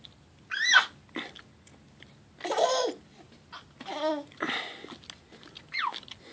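A baby babbling in about five short, high-pitched vocal sounds spread out with quiet gaps between them.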